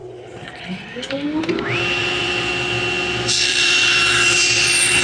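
Table saw motor starting and winding up to speed with a rising whine, then, about three seconds in, the blade biting into a hardwood strip and ripping it lengthwise, a steady hiss over the motor's hum. The board being cut is a profiled tambour slat being split down the middle into two.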